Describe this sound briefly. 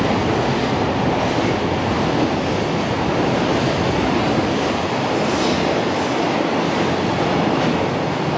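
Long freight train of container wagons rolling past: a steady loud rumble of steel wheels on rail.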